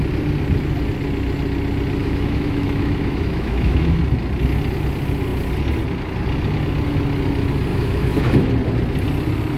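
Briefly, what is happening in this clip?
Cat 430F2 backhoe loader's diesel engine running steadily while the backhoe arm and bucket are worked, its note shifting slightly as the hydraulics take load.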